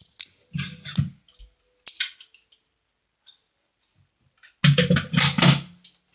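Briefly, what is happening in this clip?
Scattered clicks and soft thumps as toy Nerf blasters are handled and people move about.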